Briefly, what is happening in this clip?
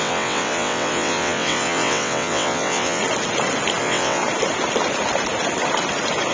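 Steady splashing of water, many small drop-like ticks over an even hiss, without a break.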